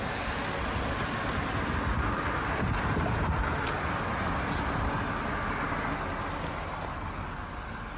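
2011 GMC Sierra pickup's engine idling steadily, with a few dull thumps about three seconds in.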